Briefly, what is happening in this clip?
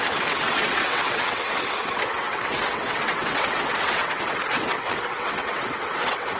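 Road bicycle riding at speed: wind rushing over a bike-mounted camera's microphone together with tyre and road noise, with scattered clicks and rattles from the bike.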